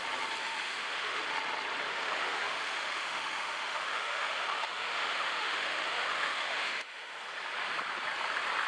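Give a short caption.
Honda motor scooter riding through rain and standing floodwater on the road: a steady rushing noise of tyres spraying water, with wind on the microphone.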